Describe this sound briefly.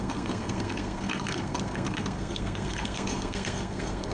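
Plastic pyramid twisty puzzle being turned by hand.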